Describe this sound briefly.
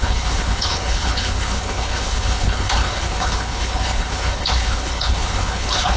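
Slow, uneven keystrokes on a computer keyboard, faint single clicks typed one at a time, over a low steady hum.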